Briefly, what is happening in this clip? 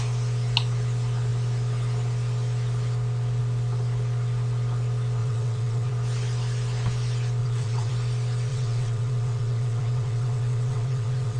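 A steady low electrical hum.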